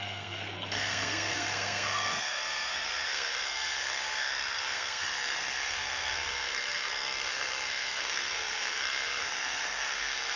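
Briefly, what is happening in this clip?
Electric hair clippers buzzing steadily as they shave hair close to the scalp.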